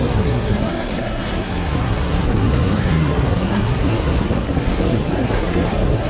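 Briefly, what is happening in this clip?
Wind buffeting the microphone over the wash of sea waves: a steady rushing noise, strongest at the low end.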